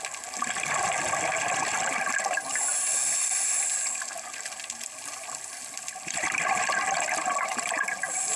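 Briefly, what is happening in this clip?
Scuba diver breathing underwater through a regulator.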